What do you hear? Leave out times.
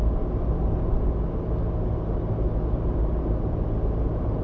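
Steady low road and engine noise inside a moving car.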